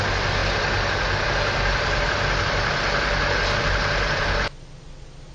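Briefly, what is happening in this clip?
Semi trucks' diesel engines idling.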